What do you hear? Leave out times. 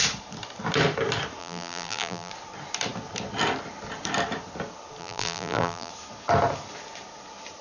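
Plastic K'nex rods and connectors being snapped together and handled: irregular sharp clicks.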